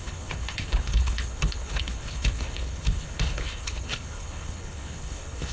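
Light, irregular clicking and tapping from hands pressing tape and LED wires onto an LCD panel's sheet-metal back frame, thickest in the first few seconds.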